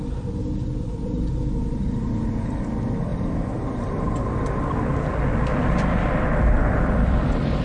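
A car engine's low rumble, with a rushing swell that builds for a few seconds and eases off near the end.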